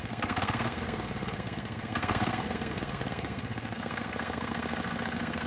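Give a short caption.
A walk-behind tractor's single-cylinder engine running.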